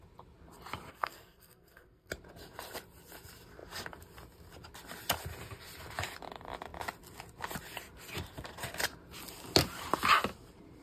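Folded paper pages being handled, turned over and opened, rustling with scattered light taps and clicks; the rustling is louder about nine and a half seconds in.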